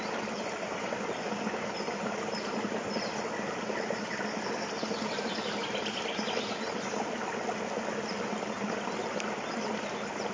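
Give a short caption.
Steady rush of running water, an even unbroken wash.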